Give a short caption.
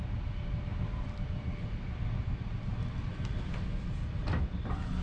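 Steady low running rumble of a V set double-deck electric intercity train, heard from inside the carriage.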